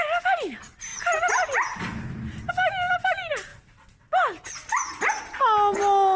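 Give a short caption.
A young Samoyed-type dog whining and yipping: a string of short high cries that rise and fall.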